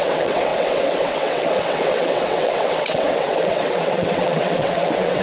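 Steady rush of flowing water from a stream or waterfall, with a single sharp click about three seconds in.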